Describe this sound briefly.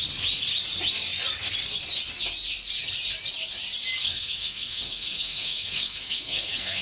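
Many small birds chirping and twittering at once, a dense, unbroken high-pitched chatter with no let-up.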